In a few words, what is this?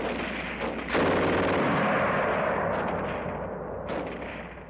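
machine gun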